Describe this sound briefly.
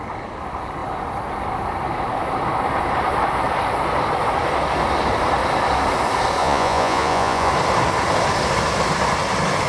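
Container freight train hauled by an EH500 electric locomotive running past, its long string of container flat wagons rolling by on the rails.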